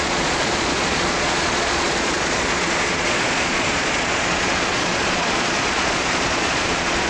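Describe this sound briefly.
Heavy hail mixed with rain pelting down, a loud, steady hiss of hailstones striking the ground, plants and surfaces.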